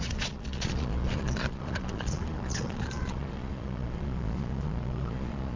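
Cardboard safety-match box being handled: a run of small clicks and scrapes in the first three seconds, then only a steady low rumble in the background.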